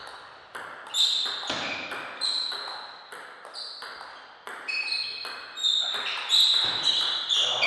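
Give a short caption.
Table tennis ball struck back and forth in rallies: quick, sharp clicks off the rackets and the table, each with a short, high ringing.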